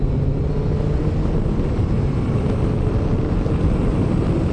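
Motorcycle engine running steadily at cruising speed, with wind rush and tyre noise from the wet road on the bike-mounted camera microphone.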